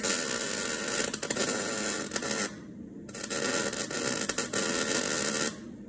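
Electric arc welding on a steel car sill: two runs of crackling arc, each about two and a half seconds long with a short pause between, as the welder lays tack welds on the new panel.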